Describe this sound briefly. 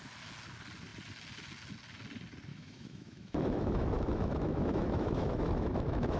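ATR 72-600's twin Pratt & Whitney PW127 turboprop engines and propellers running as the aircraft taxis, slowly fading.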